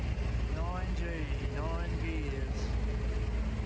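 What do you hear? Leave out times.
Vintage tractor engines running steadily at low speed as the tractors pass, a loud, deep, continuous rumble.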